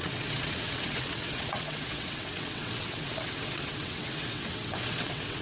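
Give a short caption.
Onion, garlic and broccoli sizzling in oil in a nonstick frying pan as they are stir-fried with a wooden spatula, with a few light knocks of the spatula against the pan.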